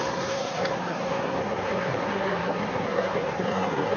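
Steady roar of a gas wok burner under a steady hum, with stir-fried rice noodles sizzling in the wok; the sizzle dies down about half a second in, with a light clink of the ladle.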